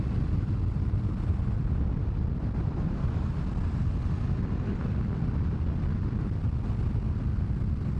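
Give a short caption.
Steady wind rush over a helmet-mounted action camera on a motorcycle riding at road speed, with the engine running beneath it.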